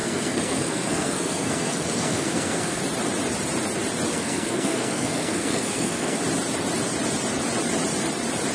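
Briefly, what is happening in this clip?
Projectile (shuttleless) looms running in a weaving shed: a loud, dense, steady mechanical din with no separate beats standing out.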